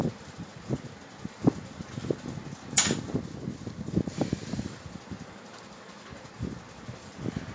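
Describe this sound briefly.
Irregular rumbling and rustling noise of moving air buffeting the microphone.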